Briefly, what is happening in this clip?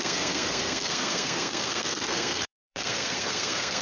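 Steady heavy rain falling.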